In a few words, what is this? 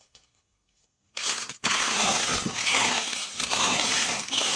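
pouring stones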